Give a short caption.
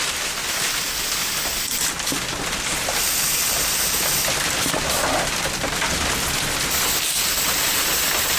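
Steady rain, growing louder. At times a faint hiss of air can be heard being blown through the carburettor fuel feed tube past the lifted floats: a test that the fuel passages are clear.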